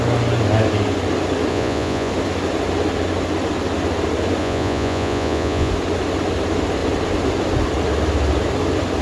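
Steady hiss of room noise with a low hum, typical of ceiling fans running.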